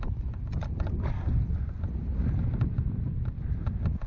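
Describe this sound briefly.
Wind rumbling steadily on a helmet-mounted microphone while running, with a quick, irregular patter of footfalls and small clicks.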